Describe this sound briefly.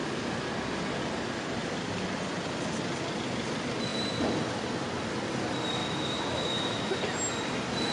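Busy street ambience of traffic and passers-by.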